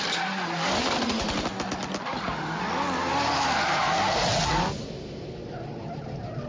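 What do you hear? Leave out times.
Ford Fiesta rally car's engine revving up and down while its tyres squeal and skid as it slides.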